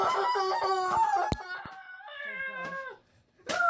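A child's long, high-pitched screaming: several drawn-out cries in a row, then a short one near the end.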